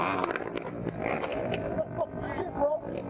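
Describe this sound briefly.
Motorcycle engines of a large group ride, running steadily with revs rising and falling at times, heard from a rider's own bike.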